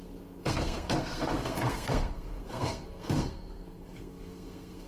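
Stainless steel ash insert and plastic ash container of a Cinderella incinerating toilet being handled and slid back into the base of the unit: a run of knocks and scrapes, the sharpest knock about three seconds in. A steady low hum runs underneath.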